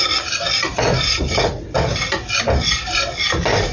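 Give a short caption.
Wire whisk scraping quickly around a stainless steel saucepan, stirring grated Parmesan into simmering cream.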